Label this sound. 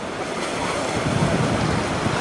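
waves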